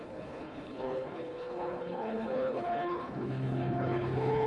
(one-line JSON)
{"title": "Südviertel, Essen, Deutschland - essen, philharmonie, alfred krupp concert hall, orchestra rehearsal", "date": "2014-06-03 12:00:00", "description": "Im Alfred Krupp Saal der Philharmonie Essen. Der Klang einer Probe des Sinfonieorchesters Teil 3 - Ende der Probe - Pause\nInside the Alfred Krupp concert hall. The sound of a rehearsal of the symphonic orchestra - part 3 - end of the rehearsal - break\nProjekt - Stadtklang//: Hörorte - topographic field recordings and social ambiences", "latitude": "51.45", "longitude": "7.01", "altitude": "104", "timezone": "Europe/Berlin"}